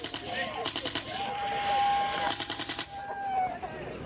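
Three short bursts of rapid sharp clicks, like a fast rattle. Through the middle a single long high note is held for about two and a half seconds.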